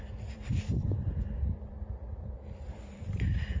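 Low wind rumble on the microphone, with a soft rustle about a second in and another near the end.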